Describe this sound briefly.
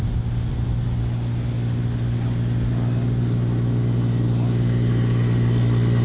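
Four-wheeler (ATV) engine running at a steady pitch, growing gradually louder as it approaches.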